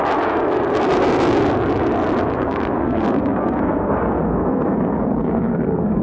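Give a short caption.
Blue Angels F/A-18 Super Hornet's twin turbofan engines roaring through a tight turn.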